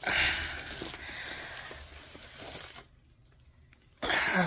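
Cardboard box scraping and plastic wrap rustling as a long rolled canvas in plastic is slid out of its box, broken by about a second of dead silence about three seconds in, then a louder rustle near the end.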